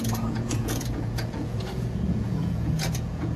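Hand ratchet clicking in short, irregular runs as a bolt on a Ford F-150's upper control arm is worked loose, over a steady low hum.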